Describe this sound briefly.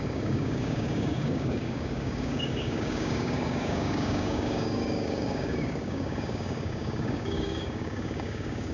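Busy street traffic heard from a bicycle in its midst.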